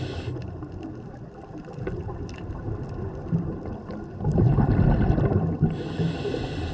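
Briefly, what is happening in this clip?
A scuba diver breathing through a regulator underwater.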